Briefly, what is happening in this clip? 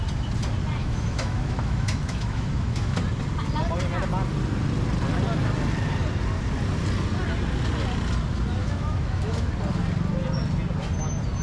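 Roadside street traffic: a steady rumble of motorbike and car engines going by, under background voices.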